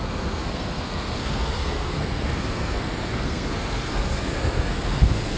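Sea waves washing and breaking against a rocky shore, with wind rumbling on the microphone; it gets a little louder near the end.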